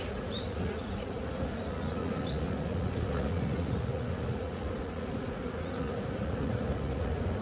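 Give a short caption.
Honeybees buzzing around their hive, a steady hum throughout, with a few sharp clicks and ticks scattered through it.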